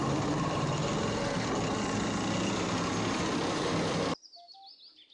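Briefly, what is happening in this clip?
Main battle tank, which looks like a French Leclerc, driving past: its engine running and its tracks moving make a loud, dense rumble.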